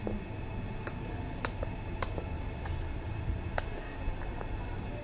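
Small, sharp mouth clicks and lip smacks from a baby chewing and working its tongue, about six at uneven intervals, the loudest about two seconds in.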